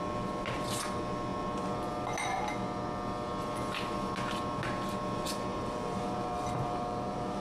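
A chef's knife chopping green onions on a plastic cutting board: faint, scattered taps of the blade striking the board, about eight of them at irregular intervals.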